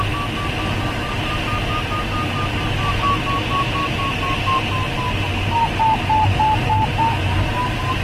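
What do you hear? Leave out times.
A glider's audio variometer beeping quickly, its pitch slowly rising and falling as the lift changes.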